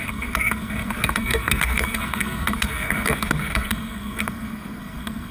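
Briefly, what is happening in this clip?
Wind rushing over a GoPro in paraglider flight.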